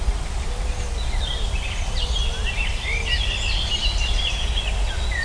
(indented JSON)
{
  "title": "Berlin, Buch, Mittelbruch / Torfstich - wetland, nature reserve",
  "date": "2020-06-19 07:00:00",
  "description": "07:00 Berlin, Buch, Mittelbruch / Torfstich 1",
  "latitude": "52.65",
  "longitude": "13.50",
  "altitude": "55",
  "timezone": "Europe/Berlin"
}